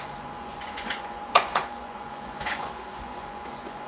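A small cardboard processor retail box handled and opened by hand: a few sharp cardboard taps and scrapes, the loudest about one and a half seconds in, over a steady faint hum.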